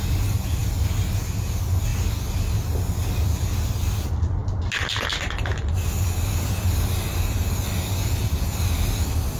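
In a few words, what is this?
spray can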